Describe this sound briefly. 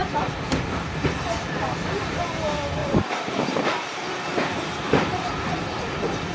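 Heritage steam train carriage running along the rails: a steady rumble with scattered clicks from the wheels.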